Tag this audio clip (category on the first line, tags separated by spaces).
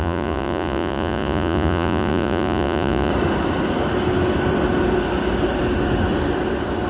Soundscapes > Urban
tram tramway transportation vehicle